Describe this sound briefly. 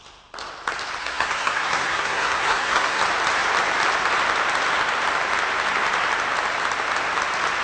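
Audience applauding.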